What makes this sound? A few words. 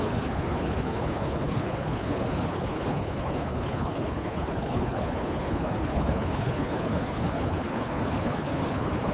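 river rapids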